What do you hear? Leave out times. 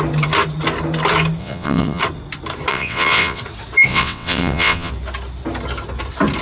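Floor jack being slid under the car and set beneath the transmission.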